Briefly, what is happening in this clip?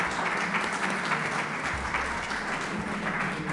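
An audience applauding steadily.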